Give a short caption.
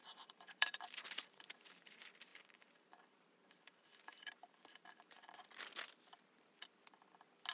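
Scissors snipping through a sheet of paper in a run of short, sharp cuts, with paper rustling as it is handled.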